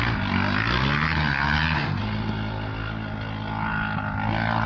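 An engine running, its pitch rising over the first second or so, dropping back about two seconds in and then holding steady.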